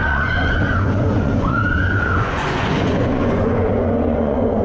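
Ride vehicle running in the dark: a loud, steady rumble with high squealing tones that glide up and down, the clearest a short arching squeal about two seconds in.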